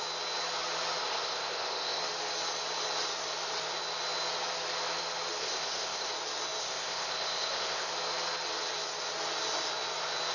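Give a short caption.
Small angle grinder with a diamond disc running with a steady high whine as it grinds the carbide teeth of a circular saw blade.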